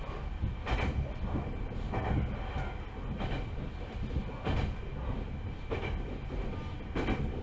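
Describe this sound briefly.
Joshin Electric Railway 7000 series electric train running between stations, heard from inside the car.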